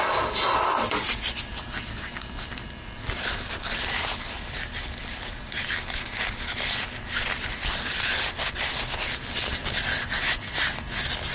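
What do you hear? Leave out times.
Gloved hands rubbing boiled linseed oil into a wooden saw handle: an uneven, continuous rubbing that swells and fades with the strokes.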